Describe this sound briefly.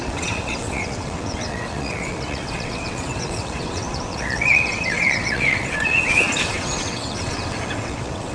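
Outdoor birds calling and chirping, with several bursts of quick high trills and short calls over a steady low background noise.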